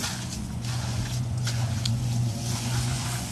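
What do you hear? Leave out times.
Wet mud and water splashing and slapping as a fishing net is dragged and lifted out of a shallow muddy channel. Several sharp wet slaps stand out over the splashing, and a steady low hum runs underneath.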